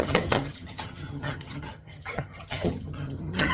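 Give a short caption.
A dog whimpering.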